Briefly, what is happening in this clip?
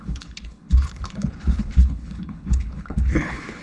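Irregular clicks, knocks and dull thumps of plastic parts being handled as a dishwasher pump and motor assembly is worked into place and its tab lined up with its slot.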